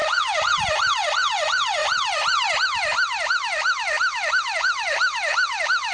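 SAMU ambulance siren in its fast yelp mode, its pitch sweeping up and down about four times a second.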